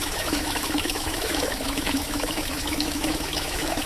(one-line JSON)
{"title": "Malinica, Klana, water stream", "date": "2008-07-08 12:30:00", "description": "Water stream below a small concrete bridge - you can hear a special: \"concrete reverb effect\" on this recording (-.", "latitude": "45.47", "longitude": "14.38", "altitude": "607", "timezone": "Europe/Ljubljana"}